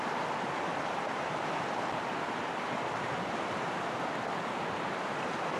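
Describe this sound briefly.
Steady rushing of a mountain waterfall, an even wash of falling water with no breaks.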